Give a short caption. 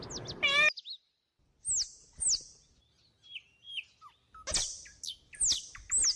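Domestic cats meowing, a string of separate meows of varying pitch, one long and wavering. Later comes a run of short high chirps.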